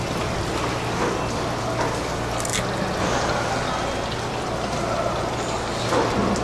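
Steady hiss of running water, like a tap left running, over a low hum, with a single sharp click about two and a half seconds in.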